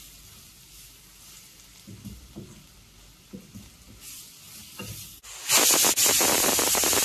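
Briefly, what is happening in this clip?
Onions sizzling in oil in a stainless steel pan while a wooden spatula stirs and scrapes them, with irregular knocks of the spatula against the pan.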